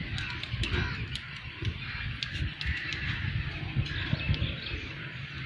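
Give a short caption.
Birds calling in the background over a steady low rumble, with scattered light clicks and taps.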